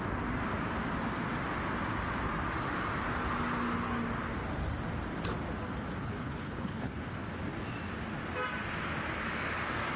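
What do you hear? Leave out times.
City street traffic: cars and diesel city buses running past.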